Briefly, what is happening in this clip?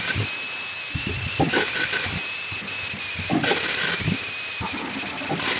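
Automatic triangle nylon tea bag packing machine running in its cycle.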